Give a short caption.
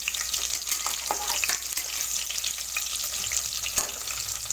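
Cauliflower florets sizzling as they fry in oil in an aluminium pressure cooker, with a slotted steel spoon stirring and scraping through them now and then in short clicks. The florets are being browned lightly.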